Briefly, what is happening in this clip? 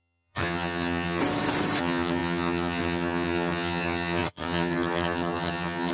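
Automatic tomato transplanter running.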